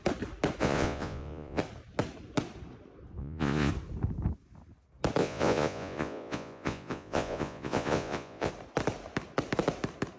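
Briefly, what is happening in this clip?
Albert 'Candy Mountain' Z-fan compound firework cake firing: rapid volleys of sharp shots and bursts.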